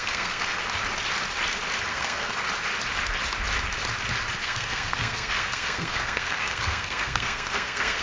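Audience applauding: many hands clapping at once, steady and sustained.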